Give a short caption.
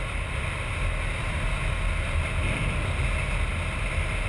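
Motorcycle riding steadily along a gravel road: wind rushing over the camera's microphone on top of engine and tyre noise.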